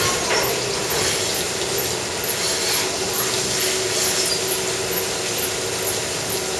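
Milking parlour machinery running steadily: an even mechanical hum with faint high ticks about twice a second, as the milking clusters draw milk from the cows.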